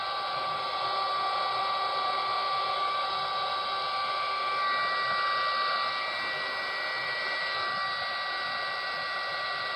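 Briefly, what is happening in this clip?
Small handheld craft heat gun running steadily.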